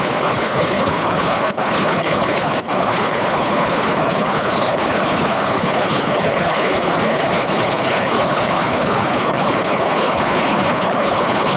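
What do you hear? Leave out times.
Flowing river water rushing steadily, an even, unbroken hiss with no splashes or changes.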